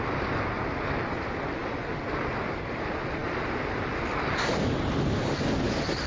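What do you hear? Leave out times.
Airstream rushing over the onboard camera of a Bixler II Sport glider flying with its motor off, with no motor sound.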